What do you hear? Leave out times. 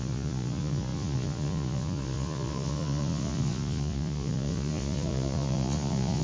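Steady low background rumble with a faint hiss above it, unbroken throughout.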